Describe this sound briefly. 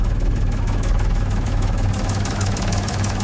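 Helicopter engine and rotor noise heard from inside the cabin: a steady low drone with a fast, even flutter.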